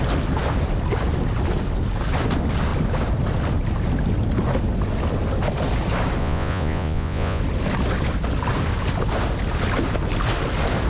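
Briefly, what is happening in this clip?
Wind buffeting the microphone over the steady rush and slap of water along the hull of an RS600 dinghy sailing fast upwind.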